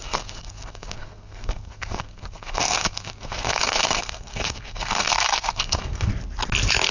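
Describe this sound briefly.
Cats chewing and crunching whole small fish close to the microphone, a fast irregular run of wet bites and crackling bone crunches.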